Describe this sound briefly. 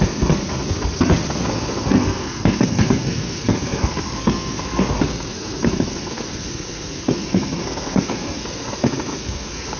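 Aerial firework shells bursting in a rapid series of bangs over a continuous rumble.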